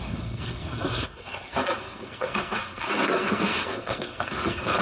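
Scattered knocks, clicks and rustling as boxes and household items are carried and handled, with the sharpest knock about three seconds in.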